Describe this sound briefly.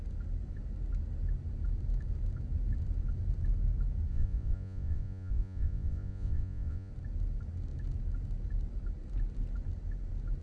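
A steady low rumble at an uneven, fluctuating level, with faint high chirps repeating at an even pace.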